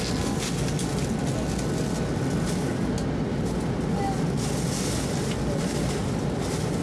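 Cabin noise of an E2 series Shinkansen running at speed on an elevated line: a steady low rumble of wheels on rail, with brief rushes of higher hiss now and then.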